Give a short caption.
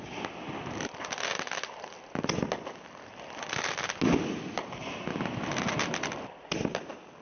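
60-gram canister fireworks shells fired one after another from a mortar tube.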